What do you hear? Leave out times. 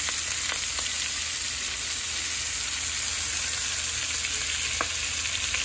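Chicken leg quarters sizzling steadily in butter in a frying pan, with a couple of sharp pops of spitting fat.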